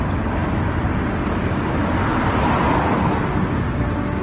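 Road traffic going by, with one vehicle passing close and growing louder to a peak about two and a half seconds in before fading.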